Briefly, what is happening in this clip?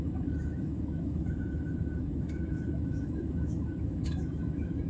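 Steady low rumble of a Boeing 737's cabin in flight: jet engine and airflow noise heard from inside at a window seat.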